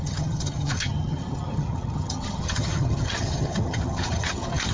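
Irregular sharp clicks and rustles from a plastic document folder being handled on a car seat, over a low rumble.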